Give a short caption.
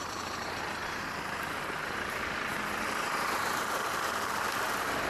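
Ursus C-392 tractor engine running steadily under load while pulling a five-furrow plough through dry ground.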